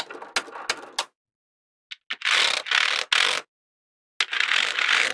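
Small magnet balls clicking sharply against each other as they are snapped onto a block of balls, a quick run of separate clicks. Then two bursts of rapid clattering, about a second each, as many balls snap into place at once.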